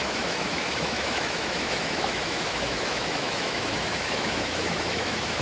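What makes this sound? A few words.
stream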